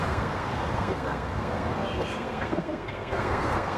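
Busy street ambience: steady traffic noise, with passers-by talking indistinctly in the background.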